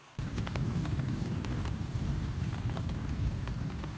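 Heavy rain pouring, with a dense low rush and many sharp drop hits close to the microphone. It starts abruptly about half a second in, after a short quieter stretch.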